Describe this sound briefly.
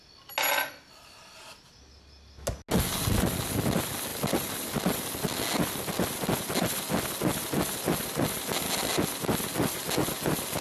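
Two short knocks.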